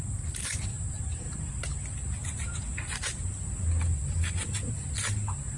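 A kitchen knife slicing through a firm peeled mango, giving a few short crisp cuts a second or two apart, over a steady high drone of insects.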